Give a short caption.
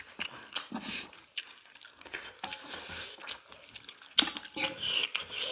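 Close-up eating sounds of chowmein noodles: wet chewing and slurping, with wooden chopsticks clicking against steel plates in short sharp taps.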